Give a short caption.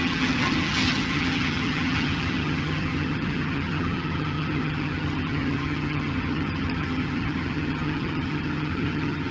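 Heavy engine running steadily at one constant speed, a low, even hum with no revving or load changes.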